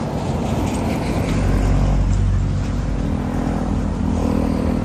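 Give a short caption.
Traffic on a highway: a large diesel box truck approaches and passes close by.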